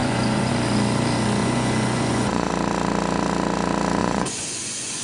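Rolair JC10 air compressor's motor and pump running, the note changing about halfway through. It shuts off a little over four seconds in and a steady hiss of escaping air takes over, which the owner traces to air leaking from the new unloader solenoid valve.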